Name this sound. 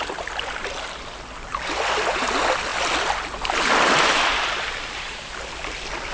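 ocean waves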